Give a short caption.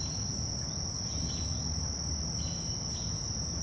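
Insects calling: a steady high-pitched trill throughout, with shorter chirps from other insects repeating irregularly a little lower in pitch.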